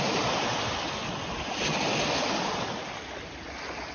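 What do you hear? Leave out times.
Small wind-driven waves breaking and washing over a shingle lake shore, with wind on the microphone.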